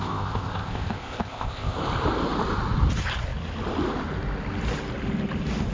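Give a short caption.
Wind buffeting the microphone over small waves washing at the water's edge.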